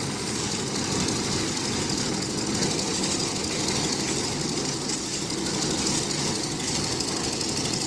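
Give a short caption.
Portable concrete mixer's engine running steadily under load, with the drum turning.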